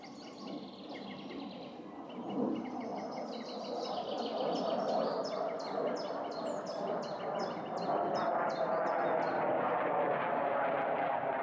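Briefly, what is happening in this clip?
Small birds chirping.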